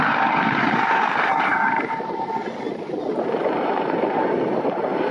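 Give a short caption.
Eurocopter AS365 Dauphin twin-turbine helicopter flying low: rotor noise with a steady whine from its turbines and enclosed fenestron tail rotor.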